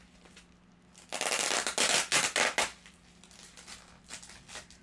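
Bubble-wrap packaging and packing tape being pulled open by hand: a loud crackling burst lasting about a second and a half, starting near one and a half seconds in, then a few softer crinkles.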